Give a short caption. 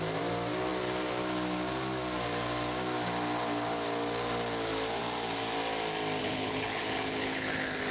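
Mini modified pulling tractor engines running at full throttle under load as they drag the sled. The first engine climbs in pitch off the line and holds a high, steady howl.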